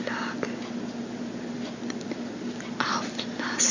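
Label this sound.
whisper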